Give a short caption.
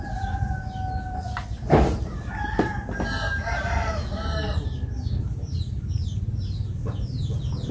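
Roosters crowing in the background, about four long calls, over the sounds of someone eating by hand from a steel plate.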